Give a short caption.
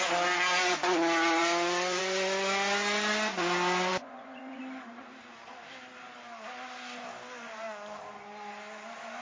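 Rally car engines at full throttle, pitch climbing and dropping over and over as the drivers accelerate, shift gear and lift off for corners.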